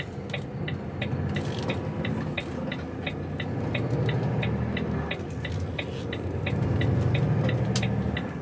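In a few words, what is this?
turn indicator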